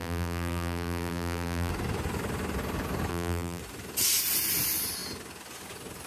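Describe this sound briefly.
Single-deck bus's diesel engine idling at a stop.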